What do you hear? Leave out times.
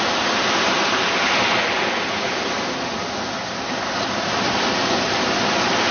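Ocean surf breaking and washing up the beach: a steady rush of white water that swells and eases slightly as the waves come in.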